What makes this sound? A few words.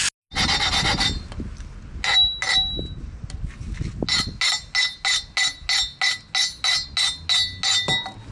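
angle grinder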